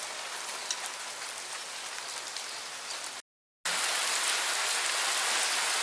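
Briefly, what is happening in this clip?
Thunderstorm rain falling steadily, a fine patter of drops.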